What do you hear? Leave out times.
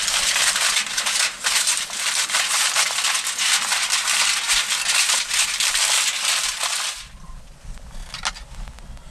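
Aluminium foil being crinkled and folded by hand into a boat around a fish fillet: a dense, crackling rustle.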